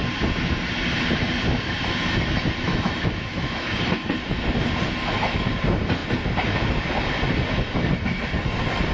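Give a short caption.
Intercity passenger train running along the line: steady rolling noise of wheels on rails, with frequent irregular clicks as the wheels pass over the track.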